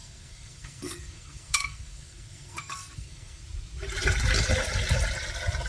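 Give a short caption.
A rooster crowing.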